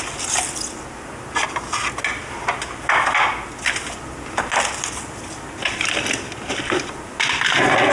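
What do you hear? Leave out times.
Small tools and parts being picked up and set down on a workbench: scattered light clicks and clatters.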